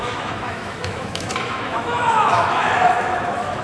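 Echoing ice-rink ambience with voices calling out, a couple of sharp stick-like knocks about one and a half seconds in, and a louder shout whose pitch falls around the middle to late part.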